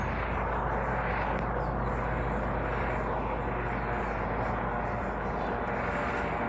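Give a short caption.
Eurocopter EC135 P2+ police helicopter flying past overhead, a steady drone from its rotors and twin turbine engines.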